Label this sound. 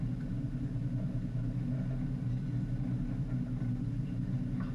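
boat engine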